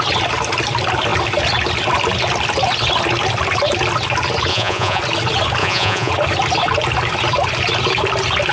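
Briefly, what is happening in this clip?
Water trickling and splashing steadily into a small garden pond, a constant fizzy patter of falling water.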